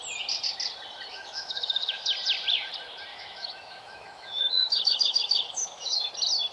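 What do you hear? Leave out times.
Songbird singing.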